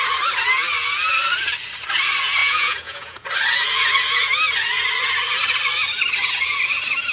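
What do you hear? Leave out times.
Remote-control amphibious truck's small electric drive motors whining while it drives through snow.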